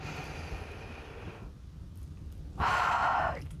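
A woman takes a long, faint breath in for about a second and a half and holds it. About three seconds in she lets it out through the mouth in one loud, short exhale, a relaxing breath released after a held inhale.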